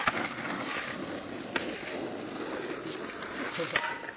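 Skateboard wheels rolling over rough asphalt: a steady rumble for about four seconds, starting and ending with a sharp clack.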